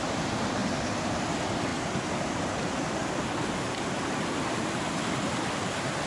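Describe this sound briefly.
Fast mountain river rushing over rocks, a steady wash of water noise.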